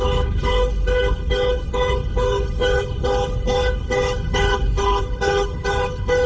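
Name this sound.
car alarm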